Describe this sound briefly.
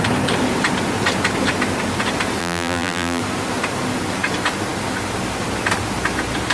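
Dry-erase marker writing on a whiteboard: faint, irregular taps and ticks of the tip against the board as characters are written. A low room hum lies underneath.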